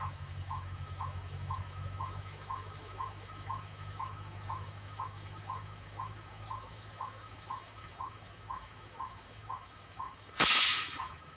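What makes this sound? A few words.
air rifle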